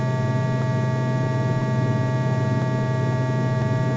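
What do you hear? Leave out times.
Steady low electrical hum with a few faint, steady higher-pitched tones over it, unchanging throughout.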